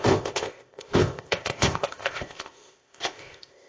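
Hard plastic VHS cassettes clattering as they are handled and knock together: a quick run of sharp clacks, another run about a second in, then one more click near the end.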